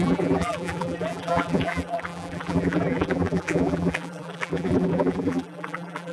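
Voices talking and calling out, too unclear to make out words, with a few short sharp clicks among them.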